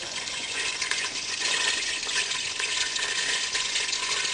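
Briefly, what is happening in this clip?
Butter melting and sizzling in a large pot over a gas burner: a steady crackling hiss that grows a little louder as it goes.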